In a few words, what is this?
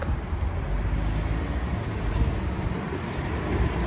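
vehicle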